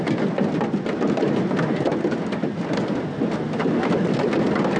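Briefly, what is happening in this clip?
Hail and heavy rain pelting the aircraft's fuselage and window, heard from inside the cabin as a steady, dense clatter of impacts.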